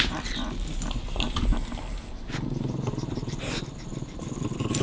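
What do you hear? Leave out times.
Bulldog growling in low, drawn-out bouts while guarding its chew bone from another dog, with clicks and scuffles between the growls.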